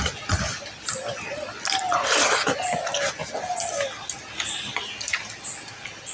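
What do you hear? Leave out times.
Close-up chewing and wet mouth clicks of a person eating rice by hand, faint throughout, with a bird chirping in the background.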